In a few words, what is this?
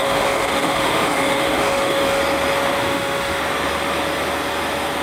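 carpet washer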